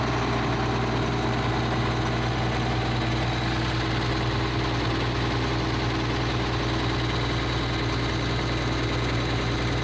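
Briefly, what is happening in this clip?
Air-cooled Deutz diesel engine of a Poclain LY80 wheeled excavator running steadily at a constant speed, with a deep, even hum that does not change.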